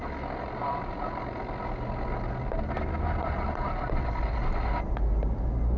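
Car driving slowly, heard from inside the cabin: a steady low engine and road rumble, with a few sharp, irregular clicks about two and a half to three and a half seconds in.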